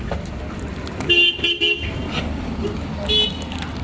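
Vehicle horn honking: a quick run of short beeps about one and a half seconds in, then one more brief toot near the end, over a steady background of traffic noise.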